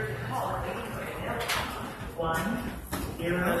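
Speech: a person's voice talking in short stretches, indistinct.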